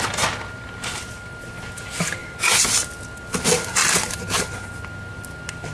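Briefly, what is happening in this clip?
A metal spatula scraping and rubbing against parchment paper in repeated short bursts as it slides under soft cheese rounds to lift them.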